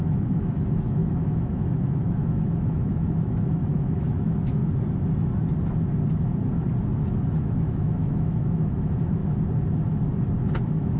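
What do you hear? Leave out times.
Steady low drone of an Airbus A350-1000's cabin in flight, the noise of its Rolls-Royce Trent XWB-97 engines and the air rushing past the fuselage, heard from a window seat. A few faint ticks come through now and then.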